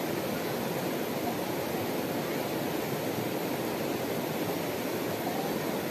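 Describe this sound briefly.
Steady rush of a shallow mountain river tumbling over rocks and small rapids.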